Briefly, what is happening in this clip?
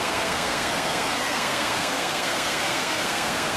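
Loud, steady static-like hiss, overloaded at full scale, with no rise or fall in it.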